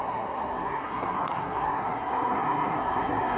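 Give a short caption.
Three-axle double-decker coach driving past at low speed, its diesel engine and tyres growing louder as it comes close and easing off as it pulls away.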